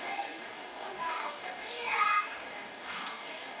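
Young children's high voices chattering and calling out, one child's voice heard clearly about two seconds in.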